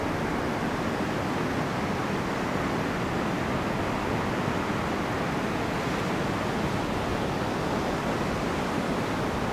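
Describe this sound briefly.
Steady wash of ocean surf mixed with wind.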